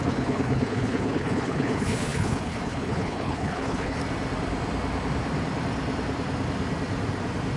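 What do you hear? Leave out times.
Stadler Variobahn (GTV6) tram running slowly round a curve of track.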